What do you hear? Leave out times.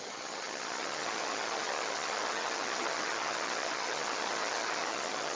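Rushing mountain stream.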